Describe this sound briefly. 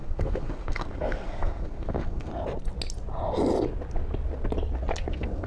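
Close-miked wet chewing, biting and lip-smacking of someone eating soft, gelatinous cheese-baked pork skin in sauce.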